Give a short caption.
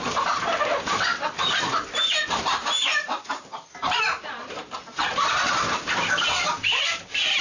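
Young chickens clucking and squawking loudly and almost without pause while they are caught and handled, with many short scuffling noises among the calls.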